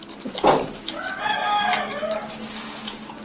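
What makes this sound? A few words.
rooster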